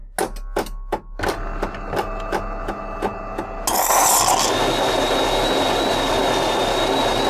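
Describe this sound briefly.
DeLonghi ESAM 4500 automatic coffee machine, in its original unmodified state, running through a cappuccino cycle.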